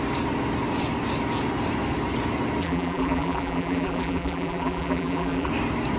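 Steady low machine hum with a soft hiss: room tone, with a few faint light ticks between about a half and two and a half seconds in.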